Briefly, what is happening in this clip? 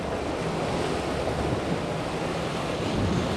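Rough surf and wind buffeting the microphone, with the outboard motors of a center-console fishing boat running low underneath as it pushes through the chop off plane.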